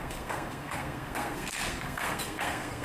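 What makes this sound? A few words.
clicks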